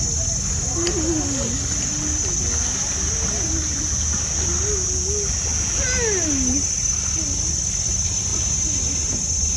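Insects chirring in one steady, high-pitched drone, over a low steady hum. Faint wavering voices come and go underneath.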